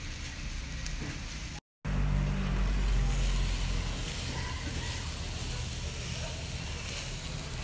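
Steady street noise with a low traffic rumble, cutting out for a moment about one and a half seconds in.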